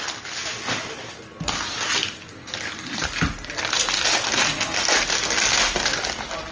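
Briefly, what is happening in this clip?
Bowman trading-card pack wrappers crinkling as packs are opened and handled, in irregular bouts with short quieter pauses between.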